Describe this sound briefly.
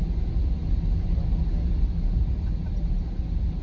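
Steady low rumble heard inside the cabin of an Airbus A320 rolling along the ground, the engines running and the airframe vibrating evenly.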